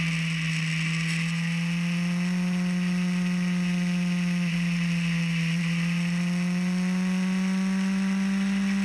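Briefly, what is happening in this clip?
Motorcycle engine under way at a steady cruise.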